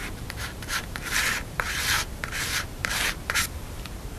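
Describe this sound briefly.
Close-miked paper crafting: sticker paper and cut-outs handled and rubbed down onto a journal page, in short bursts of dry paper rustling and rubbing. A few sharp clicks stand out along the way.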